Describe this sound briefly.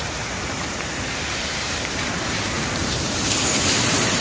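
Heavy rain pouring down in a steady hiss.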